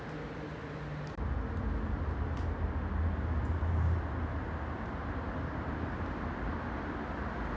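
City traffic noise: a steady hum, with a deep rumble that comes in suddenly about one and a half seconds in, swells to a peak around four seconds, then eases back to a steady level.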